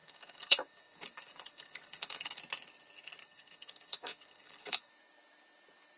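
Scattered small metallic clicks and clinks of a screwdriver and loose metal parts being handled while a paper shredder's cutter and gearbox assembly is taken apart by hand, with one sharper click about half a second in.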